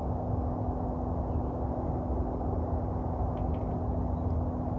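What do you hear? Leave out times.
Steady low motor hum over a continuous rumble, with a constant pitched drone, like an engine running nearby. A few faint, short high chirps sound over it now and then.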